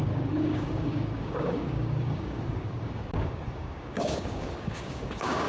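Badminton rackets striking a shuttlecock in a doubles rally: a few sharp hits over the last two seconds, about half a second to a second apart.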